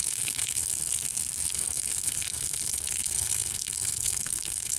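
Soda fizzing and trickling out of aluminium cans freshly holed by pellets, spilling over the table edge. It fades gradually.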